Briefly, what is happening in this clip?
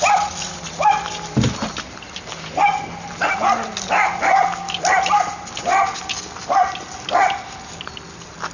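A dog barking in play.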